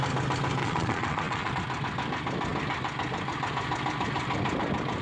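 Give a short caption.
Toyama TDWE30RE-HD 30 hp diesel engine of a homemade farm cart running at a steady speed.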